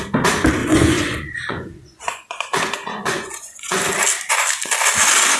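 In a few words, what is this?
pouring and spoon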